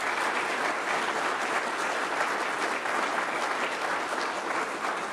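Audience applauding: a large room of steady clapping that begins to ease off near the end.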